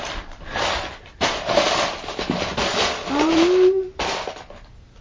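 Loose Lego bricks clattering and rattling as a hand rummages through a plastic bin of them, in three bursts.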